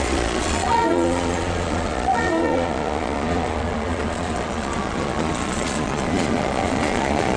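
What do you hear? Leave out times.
Diesel locomotive horn.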